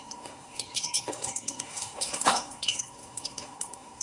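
Refined vegetable oil crackling in a hot kadai, with scattered small irregular pops and one louder pop about two and a half seconds in.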